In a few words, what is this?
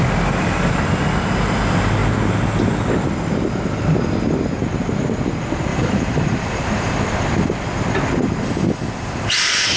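diesel locomotive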